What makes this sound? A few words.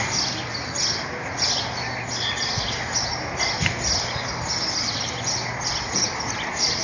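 bird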